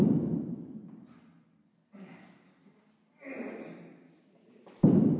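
A heavy atlas stone dropped onto the gym's floor pad twice, about five seconds apart. Each drop is a loud thud that dies away over about a second.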